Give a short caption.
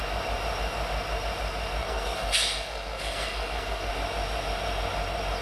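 Diesel freight locomotives working a train.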